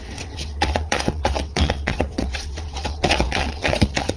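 A deck of tarot cards being shuffled by hand: an irregular run of quick, soft card clicks and slaps.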